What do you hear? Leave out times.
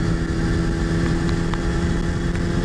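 Kawasaki sport bike engine accelerating.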